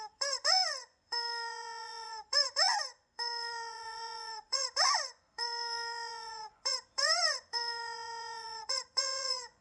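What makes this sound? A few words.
squeaky toy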